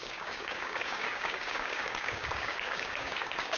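Audience applauding in a large hall, a steady patter of many hands that starts right away and dies down near the end.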